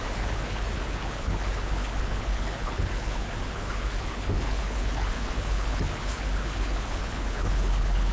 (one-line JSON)
{"title": "refrath, lustheide, rain on the balcony", "latitude": "50.95", "longitude": "7.11", "altitude": "68", "timezone": "Europe/Berlin"}